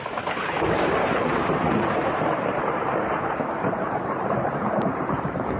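Thunderstorm: thunder rumbling over heavy rain. The thunder breaks in about a second in and swells again near the end.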